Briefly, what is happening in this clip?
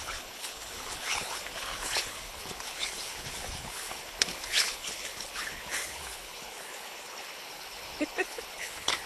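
Shallow river running over rocks, a steady rushing.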